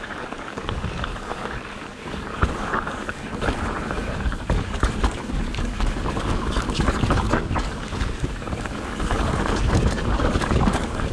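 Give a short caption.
Wind buffeting the microphone: a continuous low rumbling rush that swells and dips.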